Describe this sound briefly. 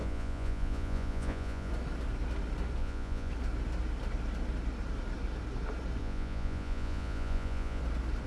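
Bacon sizzling in a frying pan, a steady hiss throughout.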